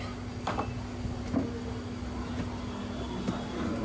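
Steady low electrical hum in a small room, with two light clicks in the first two seconds and a fainter one later.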